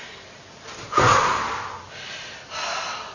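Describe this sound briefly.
A woman breathing hard during frog jumps.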